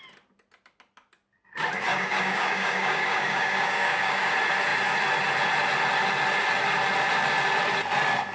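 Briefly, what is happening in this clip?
Vorwerk Thermomix TM5 running at speed 8, its blade whipping cold milk and sunflower oil into cooking cream.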